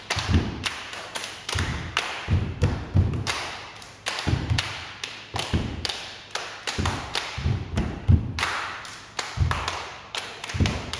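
Fast rhythmic percussion of deep thuds mixed with sharp slaps, about three strikes a second.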